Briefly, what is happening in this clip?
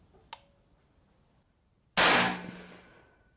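A single shot from an AR-15 carbine fired on semi-automatic.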